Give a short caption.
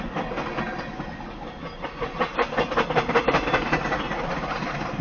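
A CSX freight train's cars rolling past, steel wheels clicking over the rail joints with a steady rumble.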